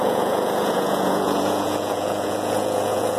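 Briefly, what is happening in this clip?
A 2007 Snapper self-propelled lawn mower's small petrol engine running steadily, left going to burn the remaining gas out of the carburettor before winter storage.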